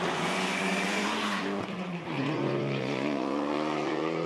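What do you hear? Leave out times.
Rally car engines at full throttle on a tarmac stage. The pitch climbs through each gear and drops sharply at the shifts and lifts, several times over.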